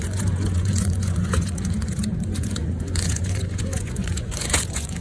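Plastic packaging of stick-on bag hooks crinkling as the packs are handled, in short crackles several times, over a steady low hum.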